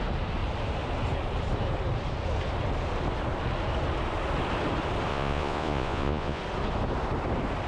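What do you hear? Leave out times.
Wind buffeting the microphone: a steady, loud rushing with a deep rumble.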